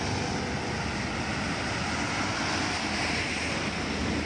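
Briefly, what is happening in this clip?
Road traffic on wet asphalt: motorcycles and cars passing with their engines running and a steady hiss of tyres on the wet road.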